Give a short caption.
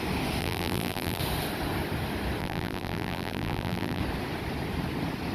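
Ocean surf breaking and washing over sandstone rocks, a steady rushing of waves and foam.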